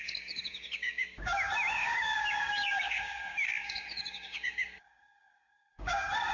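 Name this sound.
rooster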